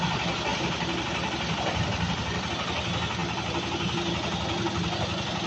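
Diesel engine of a JZR350 concrete mixer running steadily, with an even, rapid low pulse.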